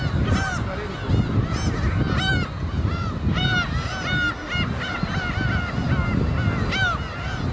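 Gulls calling in a colony: many short, arched calls overlapping one another, with a few louder calls standing out, over a low background rumble.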